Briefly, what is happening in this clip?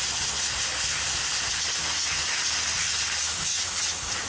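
Airbrush spraying paint onto small die-cast model parts.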